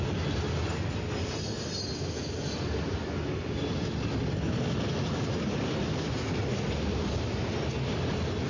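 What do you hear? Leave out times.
Norfolk Southern freight train of gondola cars rolling past close by: a loud, steady rumble of steel wheels on rail.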